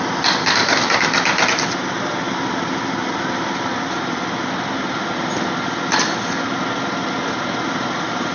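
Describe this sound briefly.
Truck-mounted crane's engine running steadily as it hoists a roof truss.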